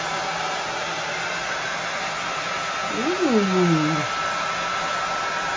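Electric heat gun blowing steadily, a constant rush of air with a faint steady whine. About two and a half seconds in, a short call rises and then falls in pitch, lasting about a second.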